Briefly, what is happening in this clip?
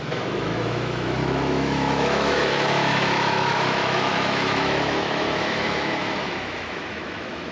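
A motor vehicle passing close on a narrow street.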